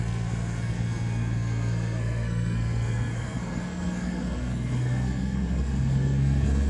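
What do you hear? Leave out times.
Diesel train's engine running under power.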